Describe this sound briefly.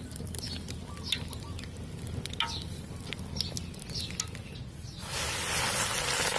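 A few sharp clicks over a quiet background.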